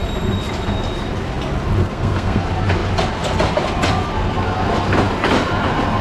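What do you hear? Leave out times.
Wind buffeting an action-camera microphone on a moving bicycle, a steady low rumble.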